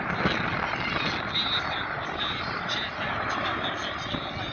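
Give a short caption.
A formation of four military attack helicopters flying overhead, their rotors and engines making a steady, continuous noise, mixed with voices.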